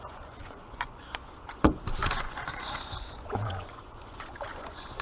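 Wooden canoe paddle strokes: the blade splashing and dripping in the water, with several knocks of the paddle against the canoe, the loudest a sharp knock about one and a half seconds in.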